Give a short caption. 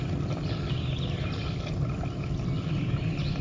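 Steady outdoor background noise, a low rumble with no distinct event.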